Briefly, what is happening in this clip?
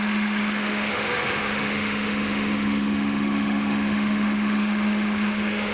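CNC milling machine cutting a metal plate with an end mill under flood coolant.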